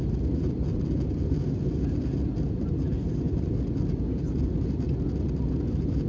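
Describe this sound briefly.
Steady deep rumble of engines and rushing air inside the cabin of an Airbus A321 airliner descending on approach, heard from a window seat beside the wing.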